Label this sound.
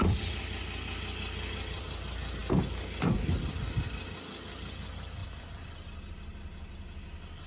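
diesel engine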